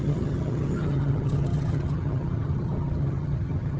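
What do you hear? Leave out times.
Turbocharged Volkswagen four-cylinder engine and exhaust, with the downpipe cutout open, heard from inside the cabin while driving. The engine drones steadily for long stretches, with a few shifts in pitch as speed and gears change.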